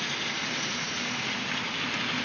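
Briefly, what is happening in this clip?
Several battery-powered Plarail toy Shinkansen trains running together on plastic track: a steady whir of their small motors and wheels, with a few sharp clicks.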